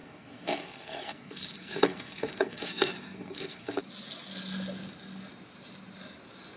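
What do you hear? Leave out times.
A knife cutting down through a half-frozen cheesecake with crumble topping: crunchy crackling and a run of sharp clicks.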